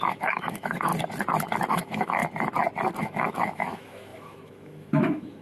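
Stone roller rubbed quickly back and forth on a stone grinding slab (shil-nora), grinding a wet paste of cumin, red chilli and ginger: rhythmic scraping strokes, several a second, that stop about three and a half seconds in. A single short knock follows near the end.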